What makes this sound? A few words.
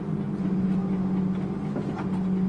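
electrical hum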